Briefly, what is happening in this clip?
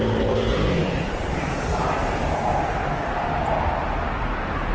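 Steady traffic noise from a busy city street.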